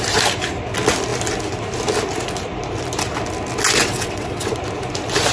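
Plastic packaging rustling and crinkling as it is handled and opened, in short irregular crackles, with one sharp, much louder crackle about four seconds in.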